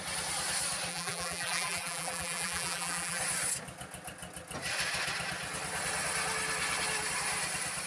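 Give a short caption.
Old diesel engine driving a circular saw bench, running with a fast, steady beat while the blade rips a teak log lengthwise.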